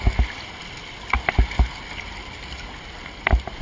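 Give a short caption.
Whitewater rushing around a kayak running a river rapid, with frequent sharp splashes and knocks.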